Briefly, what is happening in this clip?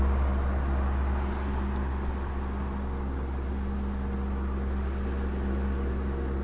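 Large electric floor fan running.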